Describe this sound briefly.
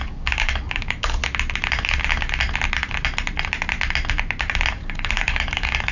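Continuous typing on a Meletrix Zoom65 Essential Edition mechanical keyboard with lubed Gateron Oil King linear switches and PBT keycaps.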